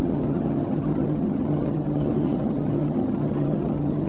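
Steady low drone of an airliner cabin in flight: engine and airflow noise with no change.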